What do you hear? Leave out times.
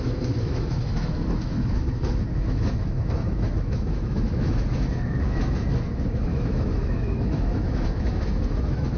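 Dark-ride car rolling along its track: a steady, loud low rumble with rattling from the wheels and car.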